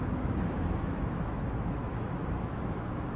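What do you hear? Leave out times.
Steady road-traffic rumble.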